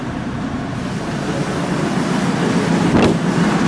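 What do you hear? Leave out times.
A steady low mechanical hum that slowly swells and eases, broken by a few sharp knocks.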